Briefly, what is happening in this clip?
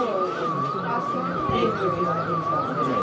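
A siren sounding in a fast yelp.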